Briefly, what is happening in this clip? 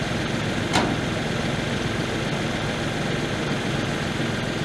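New Holland tractor engine idling steadily while its front loader holds a pickup bed.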